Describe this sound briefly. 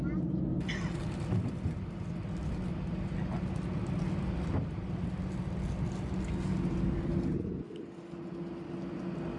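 Airliner cabin noise: the steady drone and low hum of the jet engines heard from inside the cabin while the plane taxis at night.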